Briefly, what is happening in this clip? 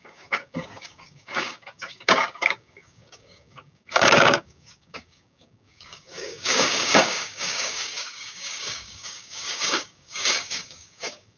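Items being handled and set down on a wooden table.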